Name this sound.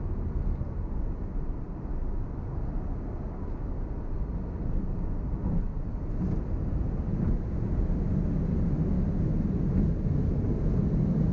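car interior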